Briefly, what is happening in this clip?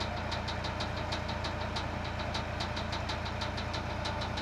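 Massey Ferguson 260 tractor's three-cylinder diesel engine running steadily with a fast diesel clatter.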